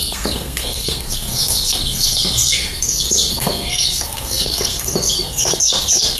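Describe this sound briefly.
Birds chirping faintly.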